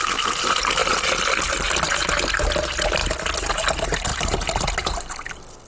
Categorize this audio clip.
Sound effects > Natural elements and explosions